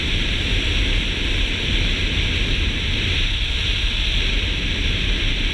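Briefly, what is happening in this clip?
Steady rush of wind over the microphone of a camera riding on a moving motorbike, with heavy low buffeting and road noise underneath.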